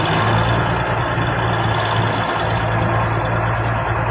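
A motor vehicle engine running steadily: a low drone under a constant rushing noise.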